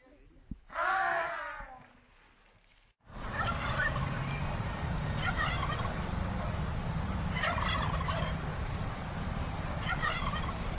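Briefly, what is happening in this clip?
A sequence of animal calls.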